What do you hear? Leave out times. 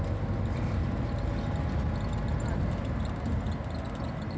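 Engine and running noise of a Scania-chassis Enviro400 double-decker bus heard from inside the passenger saloon, a steady low drone.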